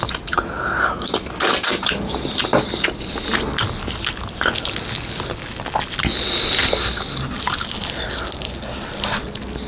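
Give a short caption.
Close-miked chewing of braised chicken adobo and rice, with lip smacks and sharp wet mouth clicks.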